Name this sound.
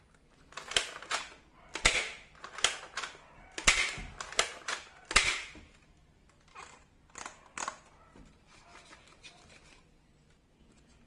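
toy gun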